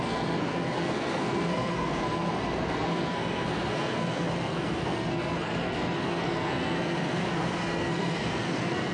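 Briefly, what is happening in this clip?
TTC Toronto Rocket subway train approaching through the tunnel, growing steadily louder.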